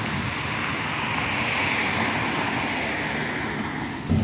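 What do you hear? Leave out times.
A Scania N230UB OmniCity diesel bus draws closer and pulls in, growing louder.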